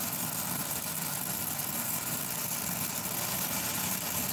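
Brazing torch flame burning steadily with a rushing, rumbling sound as it heats a brazed copper joint on a refrigerator's sealed system until the filler metal melts and the tube can be pulled off.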